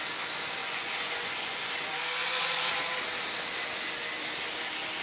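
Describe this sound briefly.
Handheld electric angle grinder grinding rust off scrap steel to bare metal in repeated passes, preparing the spots that will be welded.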